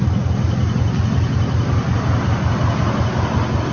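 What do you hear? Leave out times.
Subaru Impreza WRX's EJ20 turbocharged flat-four idling steadily, heard through an aftermarket muffler as an even, rapid exhaust pulse.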